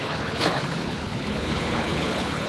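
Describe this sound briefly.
City street traffic: cars and motor scooters driving past, a steady mixed rumble.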